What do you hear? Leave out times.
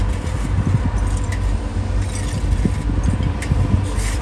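Heavy earthmoving machine's diesel engine running steadily under load with a deep rumble, with scattered sharp metallic clinks and squeaks throughout.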